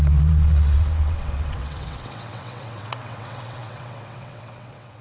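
A low soundtrack drone dies away over the first two seconds, leaving a short, high chirp that repeats about once a second. The whole sound fades steadily toward silence.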